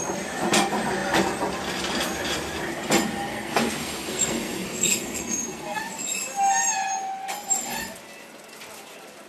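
Hankai Tramway 351-type tram rolling in over pointwork, its wheels clattering over rail joints and crossings with short wheel squeals, the running noise stopping about eight seconds in as it halts at the platform. A steady ringing tone starts near the end.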